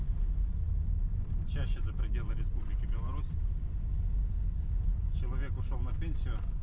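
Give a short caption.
Low, steady road and engine rumble heard inside a moving car's cabin as it drives over rough, patched asphalt, with scattered short knocks.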